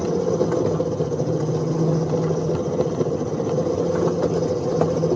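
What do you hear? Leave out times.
Ride-on miniature railway train running along its track, the locomotive's drive and the wheels on the rails making a steady mechanical running sound.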